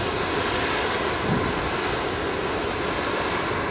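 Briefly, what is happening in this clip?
Steady low outdoor rumble with no clear single event.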